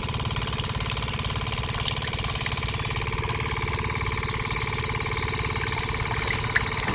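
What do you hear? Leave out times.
Small engine running steadily, as the miniature model single-cylinder engine belt-drives a toy press, with a few sharp clicks now and then.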